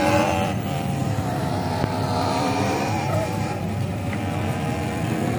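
Children's small ride-on mini motorbikes running around a paved square, a steady, faintly wavering motor buzz and hum. A single sharp click comes about one and a half seconds in.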